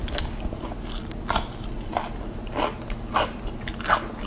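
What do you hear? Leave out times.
Close-miked eating sounds: wet chewing and mouth smacking of hand-fed rice with dal and curry, as a dense stream of short, sharp clicks.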